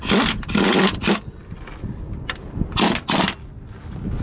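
Pneumatic impact wrench run in several short bursts on a bearing puller's forcing screw: a cluster in the first second or so, then two more about three seconds in. The wrench is taking up tension on the puller against the bearing.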